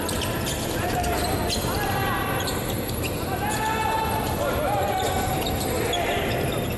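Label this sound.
volleyball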